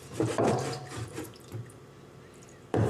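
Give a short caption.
Irregular sharp knocks of a cleaver against a plastic cutting board and wet handling of raw beef at a kitchen sink.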